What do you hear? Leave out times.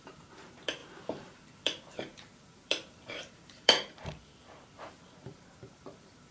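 Table knife clinking against a plate as a block of butter is cut into small pieces.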